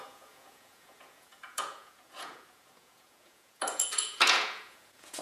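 Small metal parts and hand tools handled on a wooden workbench: a few light scattered clicks, then a louder cluster of sharp metallic clinks with a brief ring about four seconds in, as a steel sight pin is set into a rifle front sight base with a magnetic pickup tool and the tool is put down.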